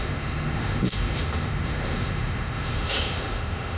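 Steady low electrical hum, with a sharp metallic click about a second in and a few fainter ticks and a brief scrape near the end, as the cap bolt is fitted by hand into an ATV engine's timing chain tensioner.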